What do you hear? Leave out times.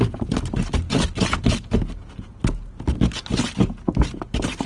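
Tile adhesive being stirred with black acrylic paint in a clear container, the mixing tool scraping and clicking quickly and irregularly against the container's sides and bottom.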